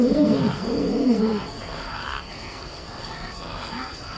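A lion's roar trailing off into two deep, falling grunts in the first second and a half. Then only a faint night background of insects.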